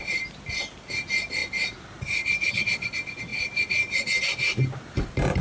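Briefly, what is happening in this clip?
Fingers rubbing a paper napkin flat onto a glued bottle in quick repeated strokes, a dry, hissy rubbing.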